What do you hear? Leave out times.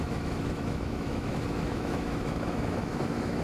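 Ural motorcycle's boxer-twin engine running steadily under way, over a dense, even rush of wind and road noise.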